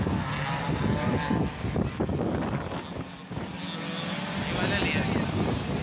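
Race car engines running on the circuit, loud and continuous.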